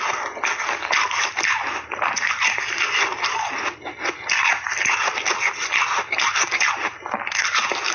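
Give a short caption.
Close-miked crunching of soft, refrozen pink shaved ice as it is bitten off in big mouthfuls and chewed: a dense, crackling crunch with a couple of short breaks.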